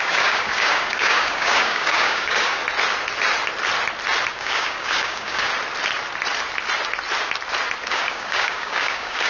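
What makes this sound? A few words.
audience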